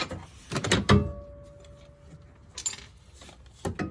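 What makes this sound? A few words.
cordless ratchet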